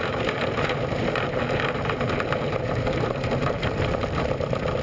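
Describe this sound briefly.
Mini sprint race car's engine running, heard up close from an on-board camera as a loud, steady drone with no big rises or drops in pitch.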